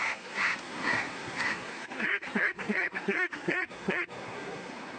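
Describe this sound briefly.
Hen-mallard quacking.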